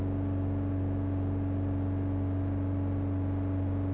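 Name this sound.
car engine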